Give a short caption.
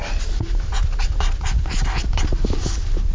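A felt-tip marker squeaks and scratches across paper in quick strokes while lettering by hand, over a steady deep hum.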